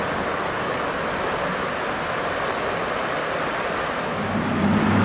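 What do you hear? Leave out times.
Shallow river rushing over stones, a steady hiss of running water.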